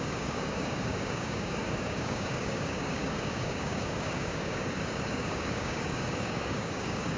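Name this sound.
mudflow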